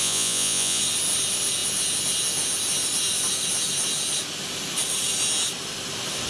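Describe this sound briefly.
Angle grinder grinding the metal card clothing wire wound on a carding cylinder, a harsh high-pitched grinding.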